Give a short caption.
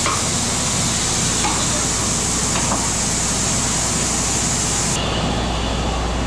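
Steady rushing noise with a low hum from the factory's wood-fired turbo stoves heating the big palkova pans. A few faint scrapes of a spatula or paddle on the metal pan come through the noise.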